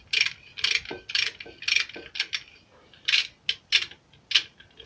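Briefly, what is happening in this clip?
Socket ratchet clicking in runs as it is swung back and forth on the flywheel bolts of a Peugeot 504 diesel engine.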